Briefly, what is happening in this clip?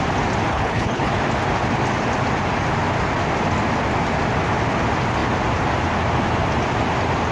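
Steady urban traffic noise: a constant hiss over a low rumble, with no distinct events.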